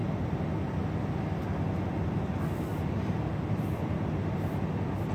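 Steady low hum and hiss of a running vehicle, heard from inside, with a few faint, brief swishes of paracord being drawn through a woven bracelet about halfway through.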